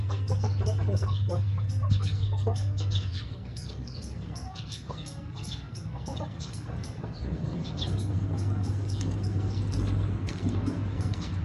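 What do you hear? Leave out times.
Domestic hens and a rooster clucking softly as they forage, among many short, high-pitched chirps.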